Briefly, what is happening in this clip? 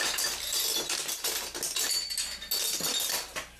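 Metal beer bottle caps dropped by the handful through the hole in the top of a glass-fronted wooden shadow box, clinking and rattling as they tumble onto the pile inside.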